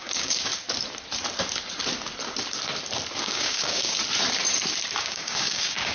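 Footsteps crunching on loose gravel and stones: irregular small crunches and clicks.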